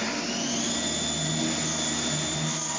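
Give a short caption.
CNC milling machine cutting aluminium under flood coolant.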